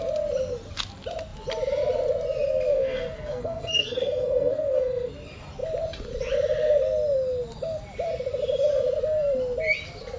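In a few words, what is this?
pigeon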